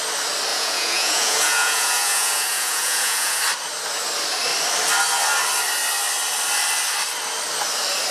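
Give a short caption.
Corded electric circular saw running and cutting through a wooden board, the motor under load.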